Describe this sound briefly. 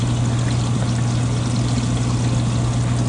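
Aquarium filter running: water trickling steadily over a steady low hum, with a few faint ticks.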